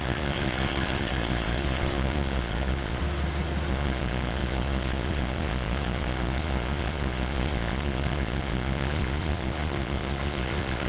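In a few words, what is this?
diesel locomotive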